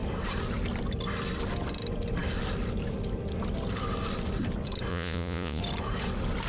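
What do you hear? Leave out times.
Water sloshing against a kayak hull, with a faint steady hum underneath.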